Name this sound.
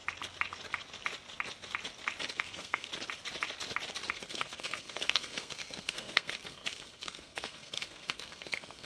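footsteps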